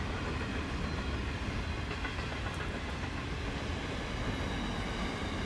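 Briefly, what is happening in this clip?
Steel-carrying flat wagons of a long freight train rolling past, a steady rumble of steel wheels on rail that stays level throughout.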